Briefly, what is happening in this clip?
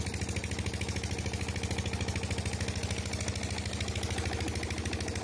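Petter diesel engine running steadily under load as it drives a tubewell water pump, with a rapid, even knocking beat.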